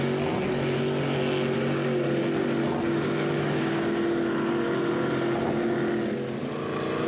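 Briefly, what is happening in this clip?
Turbocharged 5.3-litre LS V8 of a rat rod mud truck revving hard.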